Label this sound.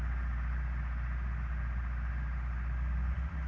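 heavy machinery engine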